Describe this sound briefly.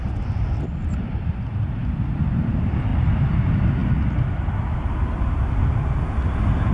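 Jet airliner engines running with a heavy, loud rumble.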